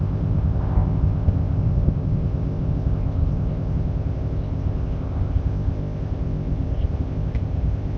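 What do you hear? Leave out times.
Steady low rumble and rushing noise of a ship under way, with wind.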